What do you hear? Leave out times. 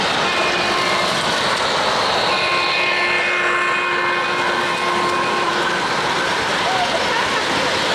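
O-gauge model steam locomotive running past on three-rail track.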